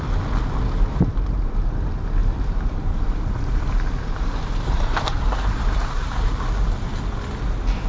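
Car cabin noise while driving slowly: a steady low rumble of engine and tyres, with two light knocks.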